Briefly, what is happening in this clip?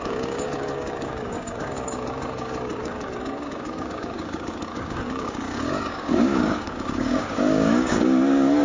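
Dirt bike engine revving up and down with the throttle as the bike rides a rough uphill trail.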